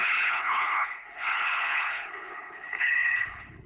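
A person breathing inside a pressure-suit helmet: three breaths, near the start, about one and a half seconds in, and about three seconds in.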